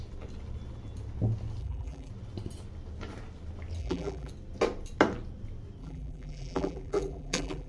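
Steel spatula stirring thick tomato chutney in a non-stick kadhai, scraping and knocking against the pan in scattered, irregular clacks.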